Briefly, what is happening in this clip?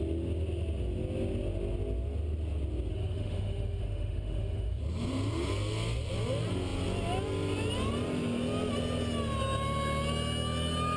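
Drag car's engine heard from inside the cabin, idling with a low uneven rumble.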